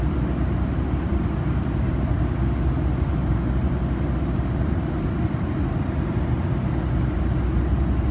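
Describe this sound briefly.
Steady cabin noise aboard a Boeing 757-200 airliner: an even, rushing drone of engines and airflow, mostly a low rumble, holding constant throughout.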